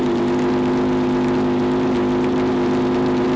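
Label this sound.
car engine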